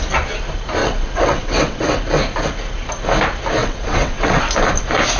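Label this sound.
dog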